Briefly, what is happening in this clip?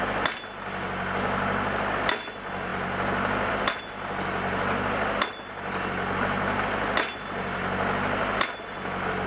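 Homemade falling-anvil post driver, its 350–400 lb sand-filled pipe anvil dropping onto a pipe being driven into the ground.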